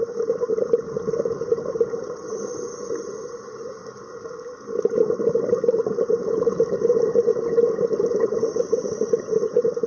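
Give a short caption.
A scuba diver breathing through a regulator, heard underwater.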